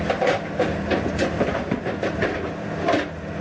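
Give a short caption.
Pans and crockery knocking and clattering as they are handled at a kitchen sink, over a steady mechanical hum.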